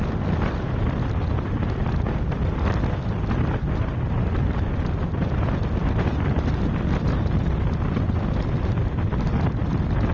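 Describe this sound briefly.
Steady rumble of wind and tyre noise from a car driving at highway speed, with wind buffeting the microphone.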